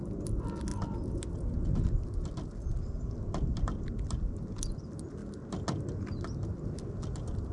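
Irregular sharp clicks and taps of birds pecking and cracking seed on a snow-covered wooden feeder tray, over a steady low rumble.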